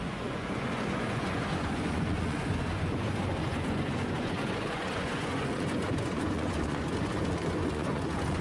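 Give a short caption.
Rinse water from a Ryko SoftGloss Maxx car wash spraying hard onto the car's windshield and body, heard from inside the car as a loud, steady rain-like rush.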